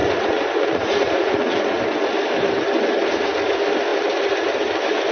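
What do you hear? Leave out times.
Metal lathe running steadily while a long reamer rod is fed by hand through an air rifle barrel to ream its bore.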